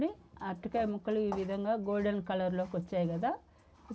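A woman speaking, in continuous talk that stops shortly before the end.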